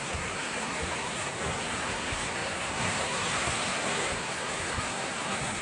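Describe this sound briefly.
Whitewater rapids rushing over boulders close to the microphone: a steady, dense wash of water noise.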